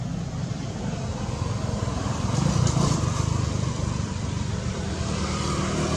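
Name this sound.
vehicle engine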